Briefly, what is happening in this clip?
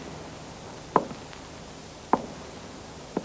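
Footsteps of leather-soled shoes on a pavement.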